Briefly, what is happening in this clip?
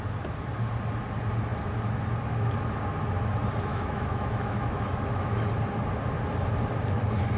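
CSX diesel freight locomotives approaching and passing, their engines' low rumble growing steadily louder.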